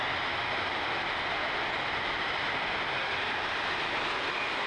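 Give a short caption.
Gas fire: a gas leak burning as a tall jet of flame, a loud steady roar that does not let up.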